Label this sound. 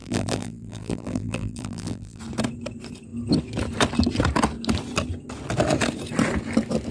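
scraping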